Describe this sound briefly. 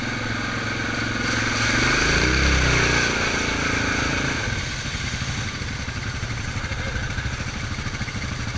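ATV engine running as the machine is ridden, with the throttle opened into two louder revs.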